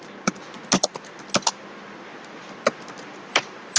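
Computer keyboard being typed on slowly: about eight separate keystrokes at an uneven pace, some in quick pairs.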